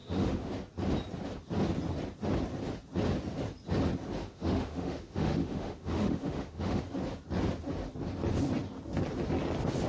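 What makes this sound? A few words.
inflatable toy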